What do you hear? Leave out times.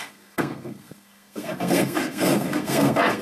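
Spokeshave shaving the edge of an ash hurley, chamfering off the corners.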